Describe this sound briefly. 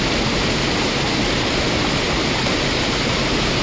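Water rushing down waterfalls and rapids over rock: a steady, unchanging rush with no single splashes standing out.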